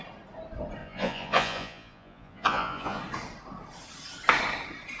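Ice hockey play: about five sharp clacks and scrapes of sticks, puck and skates on the ice, each echoing round the rink. The loudest comes a little past midway.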